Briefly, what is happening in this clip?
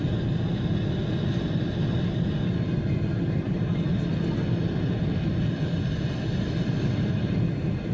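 Boeing 777 cabin noise during the climb after takeoff: the jet engines and rushing air make a loud, steady low rumble, with a faint steady whine above it.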